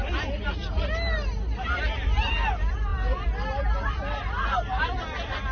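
Several people shouting and talking over one another in an airliner cabin, with raised, strained voices throughout, over a steady low rumble.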